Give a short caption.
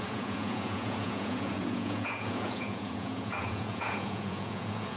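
Heavy factory machinery running with a steady mechanical din.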